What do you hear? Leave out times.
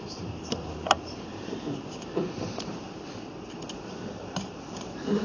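Scattered light clicks and knocks of handling noise against quiet room tone.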